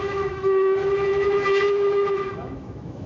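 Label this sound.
steam whistle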